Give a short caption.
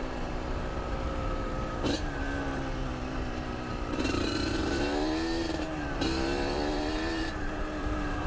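Kawasaki KMX125 two-stroke single-cylinder engine running under way.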